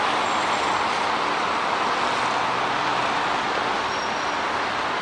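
Road traffic: cars driving along the street, a steady wash of tyre and engine noise that eases slightly near the end.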